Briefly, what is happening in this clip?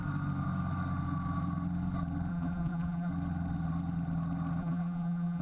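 Motorcycle engine running steadily at road speed, heard from the bike itself, its pitch slowly rising and falling as the rider opens and eases the throttle through the bends.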